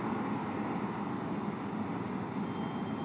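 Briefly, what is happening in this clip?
Alstom-built R160B subway train running away down the tunnel after leaving the station: a steady low rumble that slowly fades.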